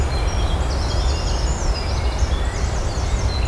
Soundscapes > Nature
A recording from a recent visit to Macclesfield Forest. Morning time.